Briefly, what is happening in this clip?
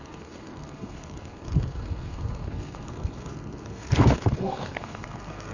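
Spinning reel being cranked to retrieve a dragged soft-plastic lure, a steady noisy run of small clicks and crackles.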